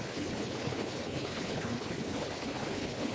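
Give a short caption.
A waterfall in heavy flow, swollen by recent rain, with water pouring down in a steady, unbroken rush.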